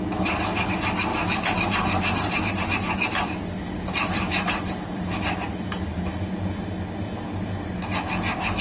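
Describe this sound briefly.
A wooden spatula stirring and scraping liquid in a small metal saucepan.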